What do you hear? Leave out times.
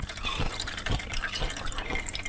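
Thin, brittle shards of clear ice being bitten and chewed, with dense crackling and crunching made of many small sharp snaps.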